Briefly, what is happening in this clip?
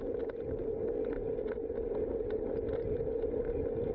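Steady rumble of wind and road vibration picked up by an action camera riding on a moving bicycle, with a few sharp ticks from bumps in the asphalt path.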